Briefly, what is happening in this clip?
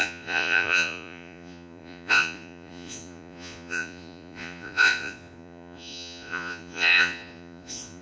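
Table knife and fork clinking and scraping on a plate while cutting boiled chicken breast into small pieces.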